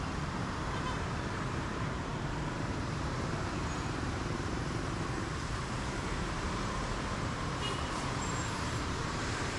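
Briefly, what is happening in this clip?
Steady city street traffic: a stream of motorbike and scooter engines with cars and a bus, an even wash of noise with no single standout event.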